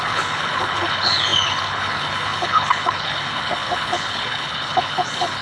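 Chickens clucking softly while dust bathing: a few short, sharp clucks about halfway through, then a run of low, soft clucks over a steady background hiss.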